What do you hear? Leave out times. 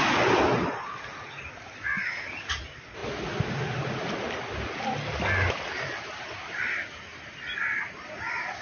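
Steady wash of sea surf and water on a rocky shore.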